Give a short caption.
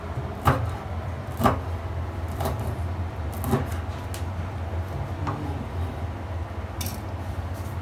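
Chef's knife chopping bird's eye chilies on a wooden cutting board.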